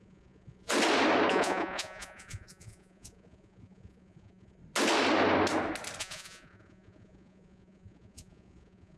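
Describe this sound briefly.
Nemo Arms Battle Light Rifle, an AR-15-style rifle in 6mm ARC, fired slowly from a bench rest in an indoor range.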